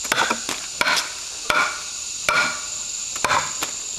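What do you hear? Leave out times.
A wooden baton striking the back of a machete blade set into the top of an upright bamboo tube, splitting the bamboo.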